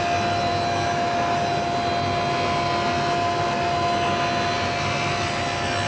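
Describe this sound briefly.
A miter saw runs at full speed while cutting a maple board.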